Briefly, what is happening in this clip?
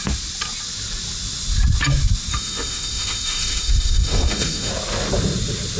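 A peavey working a big red oak log around on a sawmill bed.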